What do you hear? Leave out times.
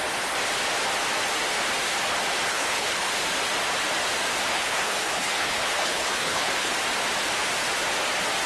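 Single jet engine of an F-35C on the carrier's catapult, run up to full power.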